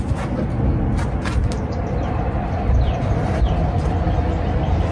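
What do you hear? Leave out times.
Outdoor background of a steady low rumble.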